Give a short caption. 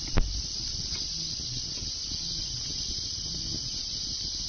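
Steady high-pitched insect chorus.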